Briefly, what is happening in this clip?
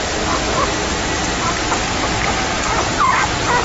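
Newborn Dalmatian puppies squeaking and whimpering while they nurse.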